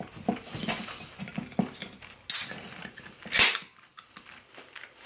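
Aluminium beer can being opened: a sudden crack and hiss of the pull tab about two and a half seconds in, then a second, louder hiss about a second later. Before it, chewing and mouth noises.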